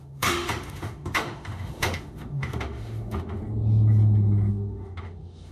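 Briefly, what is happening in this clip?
Hand tools working the wires of an electric baseboard heater: pliers and a wire stripper click and knock against the wires and the steel housing, with brief scraping, in several separate strokes.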